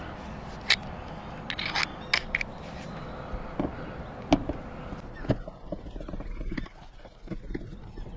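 Screwdriver tightening a bolt through a plastic cable-entry cover on an aluminum truck roof, while a wrench holds the nut underneath: scattered small clicks and scrapes of metal.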